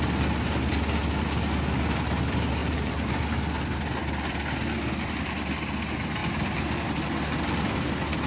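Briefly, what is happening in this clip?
Powerscreen Chieftain 1400 mobile screening plant running steadily: a diesel engine hum under the continuous rattle and hiss of sand and gravel pouring over the vibrating screen mesh and off the conveyor.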